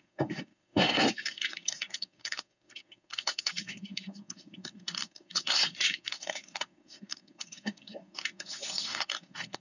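Foil wrapper of a 2013 Panini Crown Royale football card pack crinkling and rustling as it is handled, in scattered short crackles and clicks, with a louder crinkle about six seconds in.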